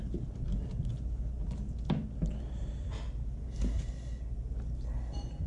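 A fillet knife and gloved hands work a burbot on a plastic cutting board: a few knocks and soft scrapes over a steady low rumble.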